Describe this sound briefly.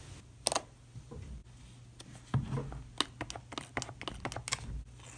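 Soft, stretchy slime being kneaded and pulled by hand, giving irregular sticky clicks, pops and crackles over a faint steady low hum.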